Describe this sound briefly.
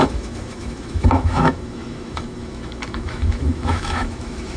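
Knife chopping on a cutting board: about five separate knocks at uneven intervals.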